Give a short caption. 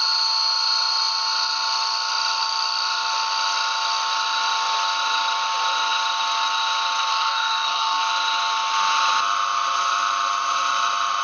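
Lathe running steadily with a whine, its cutting tool turning down a spinning disc of glued bamboo parquet.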